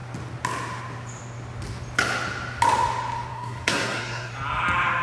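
Pickleball rally: paddles striking the hard plastic ball, four sharp ringing pops spaced about half a second to a second and a half apart, then a softer sound near the end.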